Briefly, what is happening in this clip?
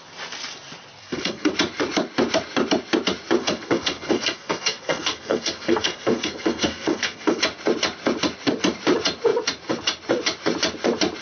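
Coping saw cutting spalted beech by hand with rapid back-and-forth strokes.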